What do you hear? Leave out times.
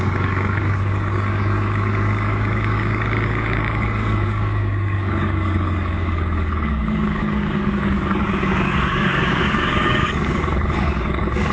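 Motorcycle engine running under way with wind rush on the microphone.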